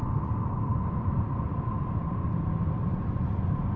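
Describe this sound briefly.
Steady low rumble with a constant hum running through it: the ambience of an underground rail station and its tunnel.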